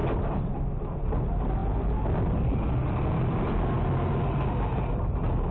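The diesel engine of a 2019 Mack LR600 refuse truck runs steadily as the truck drives along, with body and hopper rattles and a few brief knocks.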